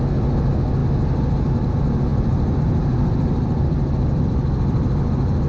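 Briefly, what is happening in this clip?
Steady drone of a light helicopter's engine and rotor in cruise flight, heard from inside the cabin: a constant low hum with an even rush over it, unchanging throughout.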